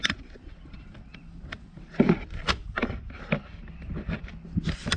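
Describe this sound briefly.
Kayak under way on a calm river.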